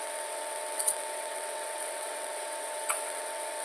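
Computer mouse clicking: a quick double-click at the start and another about a second in, then a single click about three seconds in, over a steady faint hum and hiss.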